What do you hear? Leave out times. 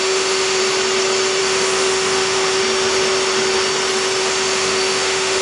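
A few clicks of handling.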